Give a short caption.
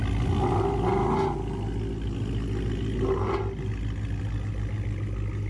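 Dodge Charger V8 exhausts idling loudly with two short throttle blips.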